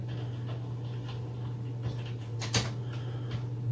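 Scattered faint clicks of buttons being pressed to scroll through menus, with a sharper click a little under three seconds in and another near the end, over a steady low hum.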